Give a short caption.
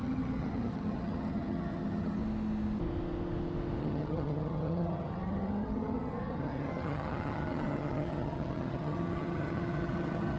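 Honda CBR600RR inline-four engine under way on the road, with wind rush.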